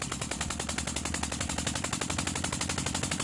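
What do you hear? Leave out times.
Small single-cylinder stationary diesel engine of a tubewell pump set running, firing in a rapid, even chug.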